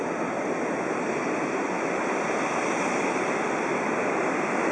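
Jet engines of a Singapore Airlines Airbus A380, its four Rolls-Royce Trent 900 turbofans, running as the airliner moves on the ground: a steady roar that grows slightly louder.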